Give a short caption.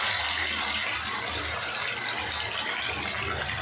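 Raw chicken pieces sizzling in hot oil in a frying pan, the oil bubbling hard as the water in the freshly added meat boils off.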